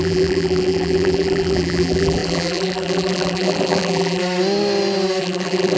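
ZMR250 racing quadcopter's brushless motors and propellers whining at a steady, even pitch while it sits on the ground. About one and a half seconds in they throttle up for lift-off, and the pitch rises, then wavers up and down with the throttle in flight.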